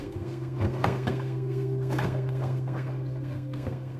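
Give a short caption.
Border collie puppies scuffling over and chewing a small cardboard box on a wooden floor: irregular rustling, scraping and tapping of cardboard and paws. Steady held tones run underneath.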